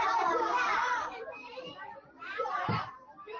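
Many young children chattering at once, thinning to a few separate voices after about a second and a half, with a short low thump about two and a half seconds in.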